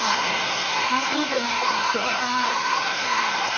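Hair dryer switched on just at the start and running steadily, a rushing blow with a steady whine, drying a wet watercolor wash.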